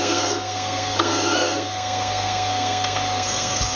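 A hand file scraping against a metal tool holder's taper as it spins in a Sieg C3 mini lathe, with strokes about a second apart over the steady hum of the lathe. Near the end the filing gives way to a steady hiss of 320-grit abrasive paper on the turning work.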